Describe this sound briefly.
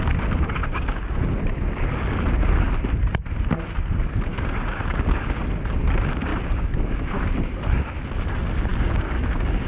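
Mountain bike descending a rough dirt trail at speed: a steady, loud rumble of wind on the microphone and tyres over dirt and rock.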